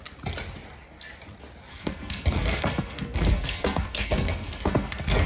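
Small dogs' claws clicking and tapping on a laminate floor, with knocks as they bump around the phone, sparse at first and busier and louder from about one and a half seconds in.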